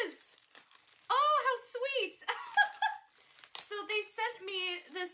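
A woman speaking in a high-pitched, excited voice in short exclamations, with plastic packaging crinkling as it is handled.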